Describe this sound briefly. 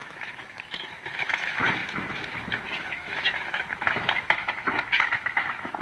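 Broken quarry stone clattering and knocking irregularly as loose rocks are pried and shifted with a long bar on a rock pile.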